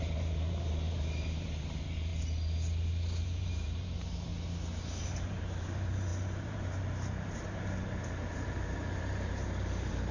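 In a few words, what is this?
engine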